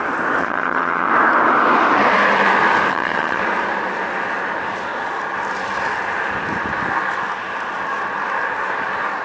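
Steady wind and road noise from a bike ride on a paved road, with a faint steady whine running through it. The noise swells louder about one and a half seconds in, then eases back to a steady level.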